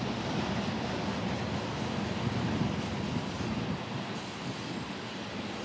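Loaded ethanol tank cars of a freight train rolling past on the rails: a steady rumble of wheels on track that eases off slightly about two-thirds of the way through.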